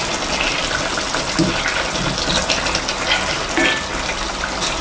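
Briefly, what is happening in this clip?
Chicken, potatoes and a little water in a stainless steel pot on a high gas flame, the liquid bubbling faintly as it comes to the boil.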